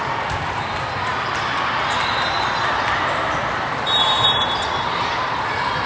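Volleyball serve and rally in a large hall: ball hits over a steady din from many other courts and voices. Short, high squeaks come about one and a half and three and a half seconds in.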